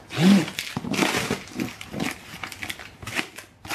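Packing tape and plastic wrapping being ripped and crinkled off a cardboard parcel, in an irregular run of tearing and rustling, with a short pitched sound about half a second in.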